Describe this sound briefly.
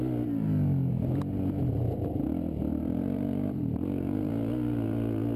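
Yamaha sport quad's single-cylinder four-stroke engine revving up and dropping back again and again as the throttle is worked through corners and over bumps.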